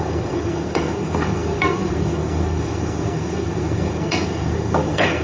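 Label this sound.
stirring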